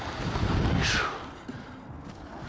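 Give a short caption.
Steel prowler sled being pulled and twisted across rubber gym flooring, a low scraping rumble mixed with wind on the microphone.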